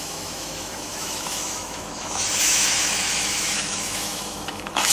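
Caster sugar poured from a paper bag into a stainless steel bowl, a soft hiss of grains landing that is strongest from about two to four seconds in. A brief noise near the end.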